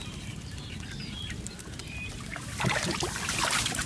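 Hands splashing and scooping in a small water-filled hole in the ground. It is quiet at first with a few faint chirps, and a cluster of rustling and small splashes starts a little under three seconds in and grows louder.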